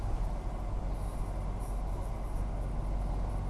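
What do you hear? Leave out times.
Steady low rumble of road and engine noise inside a moving car's cabin, tyres running on a wet, slushy road.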